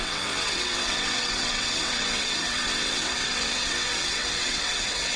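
Pressure-washer rotary surface cleaner spraying high-pressure water across clay roof tiles: a loud, steady hiss. Beneath it is the steady hum of the pressure washer's Honda GX690 V-twin engine.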